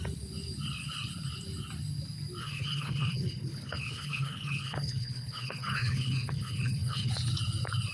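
Repeated short chirping animal calls in quick groups, over a steady high-pitched whine, with a few sharp clicks scattered through.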